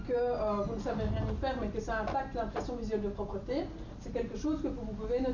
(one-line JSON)
{"title": "Mont-Saint-Guibert, Belgique - Formation at the IBW center", "date": "2016-02-25 11:00:00", "description": "A training about the \"Clic-4-Wapp\" project, from the Minister Carlo Di Antonio. The aim is to evaluate the state of dirt of the Walloon municipalities. The teacher explains how to count dirts in the streets, where and why. The teacher is Lorraine Guilleaume.", "latitude": "50.65", "longitude": "4.63", "altitude": "130", "timezone": "Europe/Brussels"}